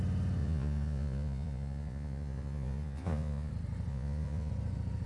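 Large touring motorcycle engine running at low speed and light throttle through a tight U-turn, a steady low rumble. A single sharp click sounds about three seconds in.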